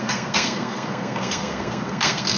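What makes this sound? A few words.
crutches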